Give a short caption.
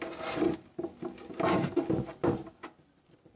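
Handling noise from an open computer power supply: wire bundles rustling and scraping against the circuit board and steel casing, with irregular clicks and knocks in bursts and short pauses.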